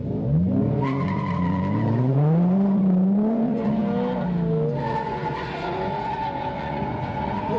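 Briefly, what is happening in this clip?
Nissan 350Z's V6 engine heard from inside the cabin, revving hard from a standing start, its pitch climbing and dropping again and again with gear changes and throttle lifts.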